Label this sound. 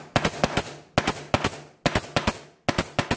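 staple gun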